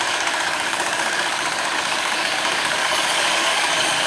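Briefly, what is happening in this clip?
Single-cylinder diesel engine of a two-wheel hand tractor running under load with a steady, rapid clatter while its iron cage wheels drive through flooded rice-field mud.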